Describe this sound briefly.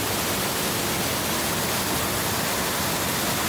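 Small waterfall pouring over boulders into a rocky pool: a steady, unbroken rush of falling and splashing water.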